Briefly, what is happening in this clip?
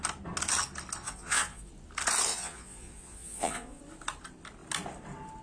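Small plastic toy cars being handled, set down and pushed about on a play rug: irregular sharp clicks and clacks.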